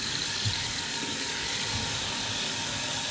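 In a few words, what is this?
tap water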